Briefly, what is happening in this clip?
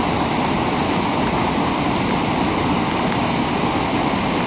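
Fast stream rapids rushing steadily.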